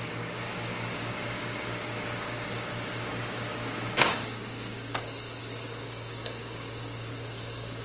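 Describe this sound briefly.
Microwave oven running with a steady low hum. Three sharp pops break through it.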